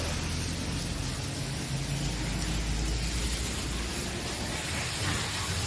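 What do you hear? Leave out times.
A motor running with a steady low drone that swells and eases in level.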